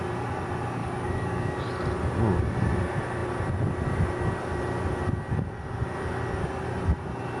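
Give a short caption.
DoAll automatic bandsaw running, a steady machine hum with several constant tones.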